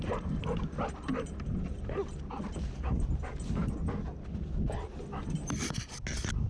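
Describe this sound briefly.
Golden retriever panting, heard close up through a GoPro strapped to its back, with knocks and rumble from its movement and the harness.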